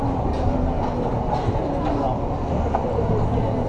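Indoor ice rink ambience: indistinct voices over a steady low rumble, with a few faint sharp clicks.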